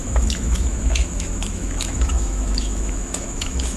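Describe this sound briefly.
Two people eating luchi (deep-fried puffed bread) and egg curry by hand: close-up chewing and the crackle of the fried bread being torn, as irregular small clicks, thicker in a couple of spells. A steady high-pitched whine sits underneath.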